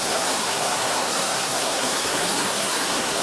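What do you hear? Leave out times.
Shallow rocky river running over stones: a steady, even rush of water.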